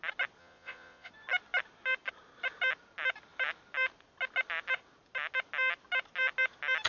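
Metal detector beeping over and over in short, irregular tones, some of them warbling, as it signals iron in the pit. A sharp click sounds near the end.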